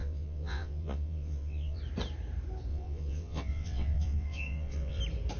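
Crows cawing over a steady low rumble, with several short knocks from a hoe blade striking earth as soil is dug.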